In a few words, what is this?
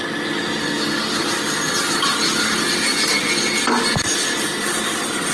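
steel square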